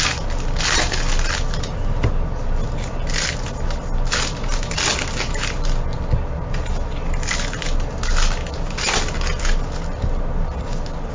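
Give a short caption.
Foil trading-card pack wrappers being torn open and crinkled.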